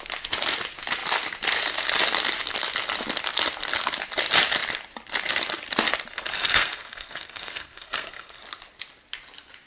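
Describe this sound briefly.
Thin plastic kit bag crinkling and rustling as it is handled and pulled off a moulded plastic RC car chassis tub.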